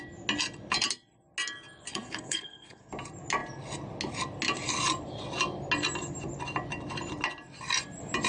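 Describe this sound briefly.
Hand work on the metal parts of a reel lawn mower: scraping and rubbing, broken by many sharp clinks and taps of metal that ring briefly, with short pauses between.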